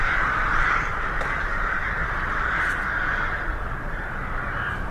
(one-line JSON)
{"date": "2010-01-14 10:57:00", "description": "Crows outside Sutton Pontz pump room", "latitude": "50.65", "longitude": "-2.42", "altitude": "29", "timezone": "Europe/Berlin"}